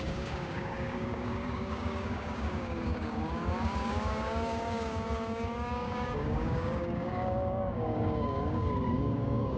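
Sport bike engine held at high revs during a burnout, its rear tyre spinning on the asphalt. The engine note climbs a little about three and a half seconds in and wavers up and down near the end.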